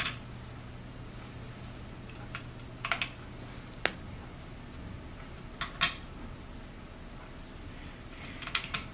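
Small screws clicking as they are handled and dropped into the mounting holes of a magnetic-drive pump's volute. About eight light clicks come a second or two apart, several in quick pairs.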